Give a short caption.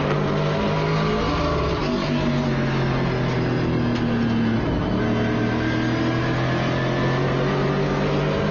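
Pro Late Model race car's V8 engine running at racing speed, heard from inside the cockpit.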